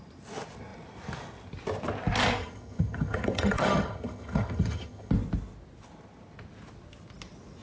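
Handling noises in a plastic tub bedded with wood shavings: irregular rustling and scraping of the shavings, with knocks against the plastic. The loudest is one sharp knock about three and a half seconds in.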